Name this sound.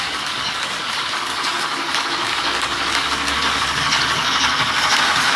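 model train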